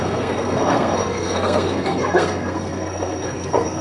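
Bumper cars running around a rink: a steady rumbling, rattling din of the cars rolling and their overhead contact poles, with a couple of sharp knocks about two and a half seconds and about three and three-quarter seconds in.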